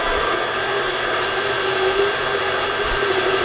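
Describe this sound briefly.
Band saw running steadily and cutting through blocks of hardwood: a constant whir with a thin high whine over it.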